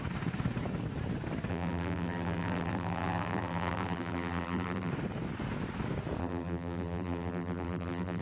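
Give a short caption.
Coast Guard search-and-rescue helicopter hovering over the sea: steady rotor and turbine noise, mixed with waves breaking on the beach.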